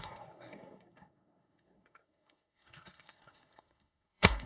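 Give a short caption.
Three shotgun shots.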